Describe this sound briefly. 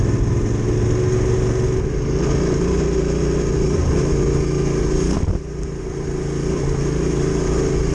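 Adventure motorcycle engine running under way on a trail ride, its pitch rising and falling with the throttle.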